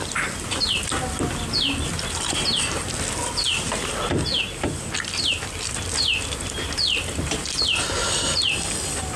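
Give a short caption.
Close-up eating sounds: open-mouthed chewing and lip-smacking of rice and buffalo meat curry eaten by hand, with fingers scraping and tapping on metal plates.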